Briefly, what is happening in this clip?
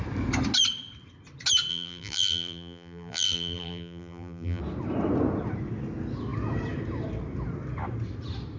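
Caged grey francolin giving five sharp, shrill calls that drop in pitch.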